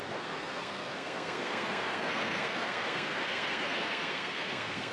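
Sea water rushing and splashing against a boat's hull, a steady noisy wash that grows louder towards the middle and eases slightly near the end.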